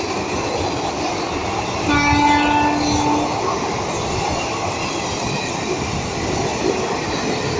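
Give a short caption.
Passenger train coaches running past on the track, a steady rumble with wheel clatter.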